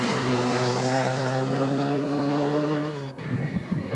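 Renault 5 rally car's engine running at steady, held revs as it takes a tight bend, its pitch nearly level. About three seconds in the sound cuts abruptly, and a second of rough, irregular crackle and rumble follows as the next rally car approaches.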